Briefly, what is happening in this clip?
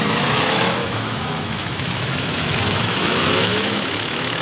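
Several full-size demolition derby cars running hard, their engines revving up and down over one another, with loud crashes now and then as the cars ram into each other.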